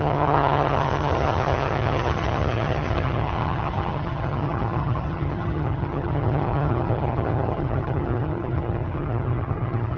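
Boeing 737-800's CFM56 jet engines running: a steady rushing noise over a low hum that slowly fades.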